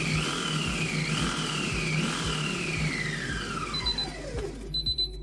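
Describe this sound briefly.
Krups i Prep & Cook HP6051 food processor's Ultrablade spinning at top speed (Turbo 13), chopping onions: a high motor whine that sags and recovers several times as the onion pieces load the blade.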